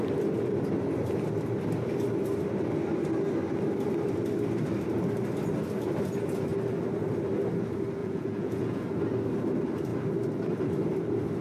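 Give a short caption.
Passenger train running at speed, heard from inside the carriage: a steady rumble of wheels and coach, with faint clicks now and then.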